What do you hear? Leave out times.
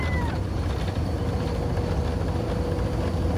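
Open-top Test Track ride vehicle running at high speed on the outdoor loop: a steady wind rush and low track rumble.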